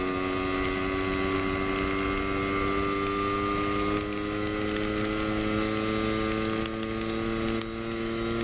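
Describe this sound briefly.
Lambretta scooter's two-stroke single-cylinder engine running at cruising speed, heard from the rider's seat over low wind rumble. Its note climbs slowly as the scooter gathers speed.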